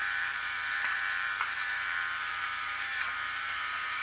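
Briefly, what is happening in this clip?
Small electric gear motor of an automatic cat feeder running on test leads, its gear train whining steadily as a freshly cut brass gear drives a plastic cog.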